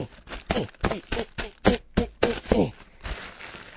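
A rapid run of jabs at plastic air-cushion packing pillows, about three a second. Each is a sharp tap followed by a short falling squeak of the stretched plastic, as the pillows are stabbed to burst them.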